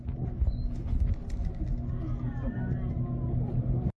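Phone-camera handling rustle and footstep thumps as the phone is carried through a shop, over a steady low electrical hum and faint background voices.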